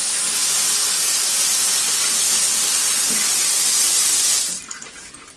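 Water running steadily from a bathroom sink faucet into the basin while hands are washed under it, then shut off abruptly about four and a half seconds in.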